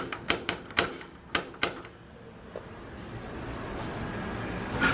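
Metal door knocker rapped against a painted front door, about eight sharp knocks in the first two seconds, then a single click near the end.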